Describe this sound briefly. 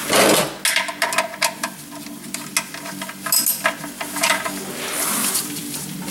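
Clicks and knocks of a wrench on the oil-pan drain plug.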